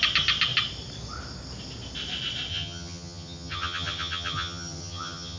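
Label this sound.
insect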